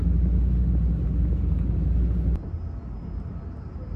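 Loud, steady low outdoor rumble that cuts off about two and a half seconds in, followed by quieter open-air street ambience.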